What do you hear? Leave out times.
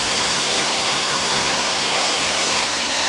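Fire hose stream spraying water onto a burning truck: a loud, steady hiss of spray.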